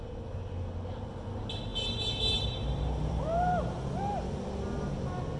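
Road traffic at a city intersection with cars honking. The loudest moment is a quick run of high beeps about two seconds in, followed by two short rising-and-falling tones and a faint steady horn tone near the end.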